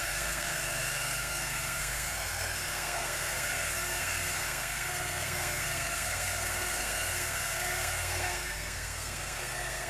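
Handheld heat gun running steadily, its fan blowing with a steady hum and a faint whine, held over wet acrylic pour paint to bring up cells. It drops a little in level near the end.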